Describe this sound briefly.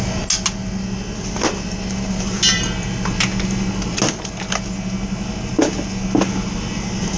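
A machine hums steadily under scattered clicks and knocks of refrigeration equipment and hoses being handled.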